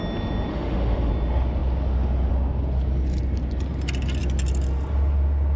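Wind buffeting an action camera's microphone: a heavy, steady low rumble. Around the middle come a few light clicks and rattles of fishing tackle being handled.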